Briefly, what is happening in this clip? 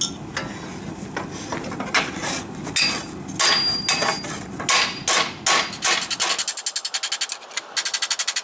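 Hand hammer striking a quarter-inch flat steel plate laid over an anvil, putting a hammered texture on its surface.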